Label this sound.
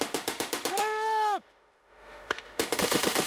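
machine gun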